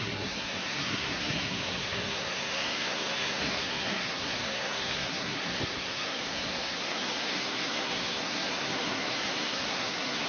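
Steady, loud rush of flowing water.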